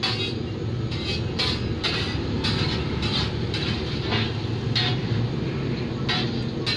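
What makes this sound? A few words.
frying pan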